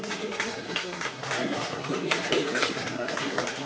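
Writing on a lecture-hall board: a run of short taps and scratches, several a second, as equations are written out.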